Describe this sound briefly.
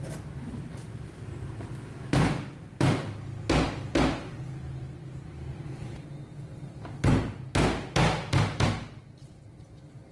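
Lemongrass stalks being bruised with a cleaver on a plastic cutting board.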